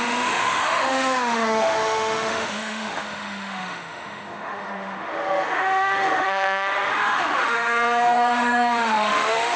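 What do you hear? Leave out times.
Hill climb race car engines revving hard, the pitch climbing and dropping again and again through gear changes as several cars pass in turn.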